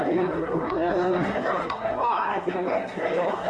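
A group of people talking over one another in a large room, steady overlapping chatter, with a short sharp click about once a second.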